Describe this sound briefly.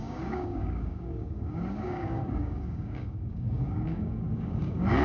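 Many Corvette engines revving at once, with overlapping throttle blips rising and falling in pitch. The din swells louder several times.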